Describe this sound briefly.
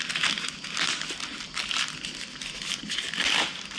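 Protective wrapping crinkling and rustling as it is pulled off a new drone remote controller.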